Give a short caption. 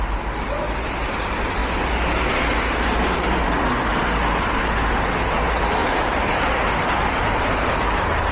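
Steady city road traffic.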